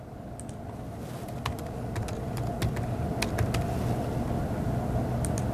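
Laptop keyboard keystrokes: about a dozen separate, unevenly spaced key clicks as an IP address is typed in. Under them runs a steady low hum that slowly grows louder.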